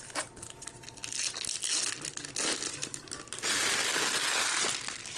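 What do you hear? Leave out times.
Foil trading-card pack wrappers crinkling and tearing as packs are opened by hand, in repeated bursts.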